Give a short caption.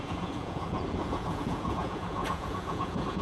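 C11 steam locomotive hauling two 14-series passenger coaches past, wheels clacking over the rail joints.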